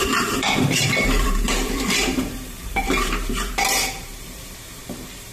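Metal spoon scraping and clinking against the inside of an aluminium pressure cooker, stirring spice powders into frying onions in irregular strokes; the stirring stops about three and a half seconds in.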